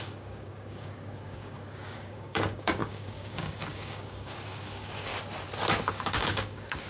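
Clear plastic film crinkling as it is pulled off plastic car wheel covers, with sharp knocks of the covers being handled and set against one another, twice a little after two seconds in and in a quick cluster about six seconds in.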